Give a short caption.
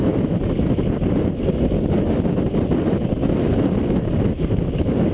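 Strong wind buffeting the microphone on a sailboat under sail, a steady low rumble, with water rushing past the hull as the boat drives through the chop.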